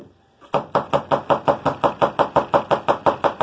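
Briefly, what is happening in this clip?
A metal punch knocked repeatedly down inside a shotgun shell, seating a large pistol primer into the shell's 209 primer pocket until it sits flush. Four quick knocks, a short pause.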